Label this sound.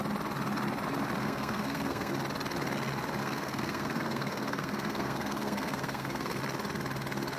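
helicopter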